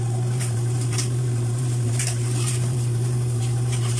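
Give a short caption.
Broth simmering and bubbling in an aluminium wok around blocks of rice vermicelli, with scattered faint crackles over a steady low hum.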